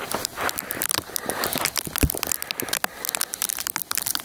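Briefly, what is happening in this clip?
Sleet and ice pellets ticking and crackling in a dense, irregular patter on surfaces and snow during an ice storm.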